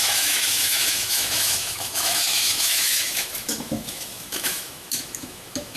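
Rag rustling as hands are wiped, followed by a few light clicks and taps as a small hex key is handled and fitted into a set screw on the ball screw's bearing block.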